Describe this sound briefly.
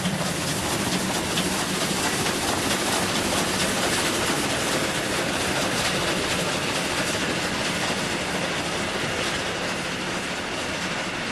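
Heavy German 2-10-0 freight steam locomotive working a train of hopper wagons.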